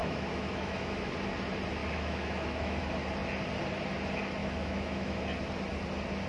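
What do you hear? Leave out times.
Steady low engine drone with a constant hum under an even hiss.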